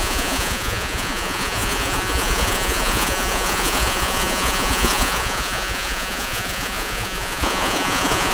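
Waterfall and cascading streams rushing steadily, an even hiss-like roar of falling water. It shifts slightly in level about half a second in and again near the end.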